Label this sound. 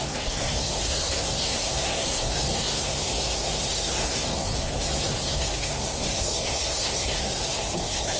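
running water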